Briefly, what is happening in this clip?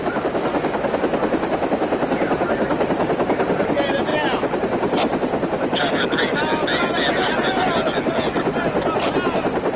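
A helicopter running steadily as it flies low over a river and sets down, with many people calling and shouting over it.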